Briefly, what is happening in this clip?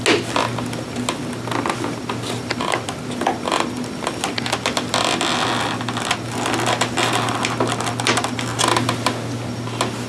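Press-stud snaps on the cheek pads and comfort liner of a Schuberth C3-series helmet clicking into place as the padding is pressed back in, with rustling of the padding. Three sharper snaps stand out.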